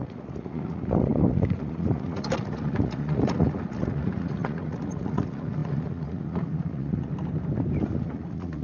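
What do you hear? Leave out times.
Wind buffeting the microphone over the rumble of a land yacht's wheels rolling on a concrete runway, with frequent short clicks and knocks.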